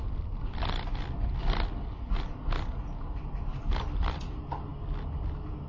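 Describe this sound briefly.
Tram running along its track: a steady low rumble with many sharp clicks, knocks and short squeaks from the wheels on the rails.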